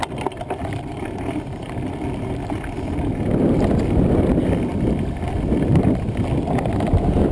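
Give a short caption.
Mountain bike being ridden over a rough woodland trail: tyre noise on the dirt and the bike rattling over bumps, with wind on the microphone.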